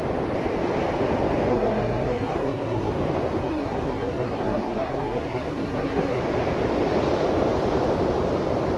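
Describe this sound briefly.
Wind blowing across the camera microphone: a steady rushing, rumbling noise with no other distinct sound.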